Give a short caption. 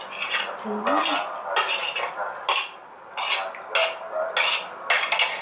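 Metal spoon scraping and clinking against a ceramic plate in a quick series of short strokes, gathering up the last of the sauce and noodles.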